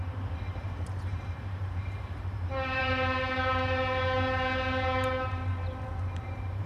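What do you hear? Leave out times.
Diesel freight locomotive's air horn blowing the grade-crossing signal as the train approaches.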